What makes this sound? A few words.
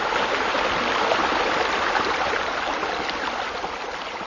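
running water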